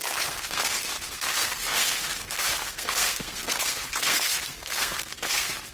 Kreuzberg, Dieffenbachstr. - Herbstlaub
16.11.2008 21:30, fußgänger, herbstlaub auf der strasse / pedestrian, autumn leaves on the street
Berlin, Deutschland